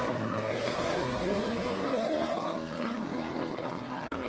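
Two drag cars, a Fiat 126p with a 6.3-litre V8 and a turbocharged VW Golf, accelerating hard down the quarter mile. Their engine pitch climbs and drops back at gear changes, and the sound eases off slightly as they pull away, with a brief cut about four seconds in.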